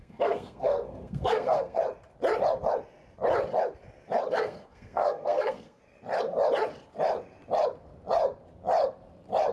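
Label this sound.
dog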